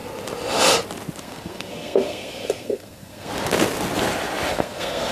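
Old engine oil draining in a thin stream from the sump into a plastic drain pan, right after the drain plug is pulled: a faint, uneven trickle, with one sharp click about two seconds in.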